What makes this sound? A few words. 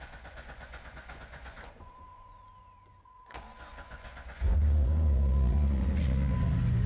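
car engine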